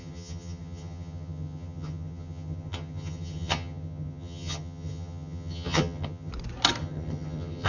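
A steady low hum with a few short, sharp clicks and knocks over it, the loudest about six and a half seconds in.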